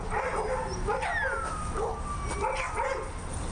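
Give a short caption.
Several dogs barking and yipping in quick succession.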